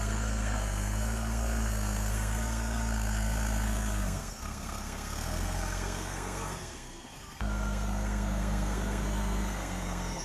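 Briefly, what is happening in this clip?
Diesel engine of a JCB 3DX backhoe loader running steadily under load while it works its front bucket. Its level drops and comes back several times.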